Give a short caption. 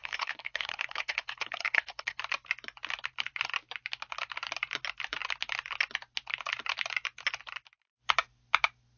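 Keydous NJ80-C Hall effect keyboard with Outemu Magnetic Beige Pink linear switches, aluminum plate and PBT double-shot keycaps, typed on quickly in a dense run of keystrokes.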